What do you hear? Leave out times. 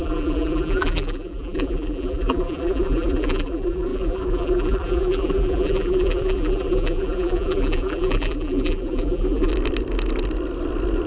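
Wind rushing over the camera's microphone and tyres rumbling on asphalt during a fast mountain-bike descent, with frequent short clicks and rattles as the bike and camera mount jolt over bumps and potholes in the road.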